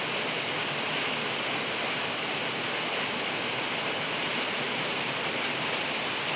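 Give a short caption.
Creek waterfall pouring over a rock ledge into a churning pool: a loud, steady rush of falling water.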